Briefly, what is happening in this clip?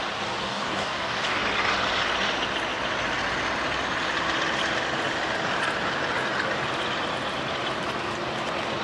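Heritage passenger coaches rolling away over pointwork, their wheels rumbling steadily with scattered clicks as they pass over rail joints and points.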